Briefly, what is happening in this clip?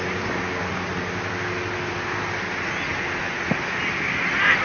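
Outdoor football-ground ambience on a worn camcorder recording.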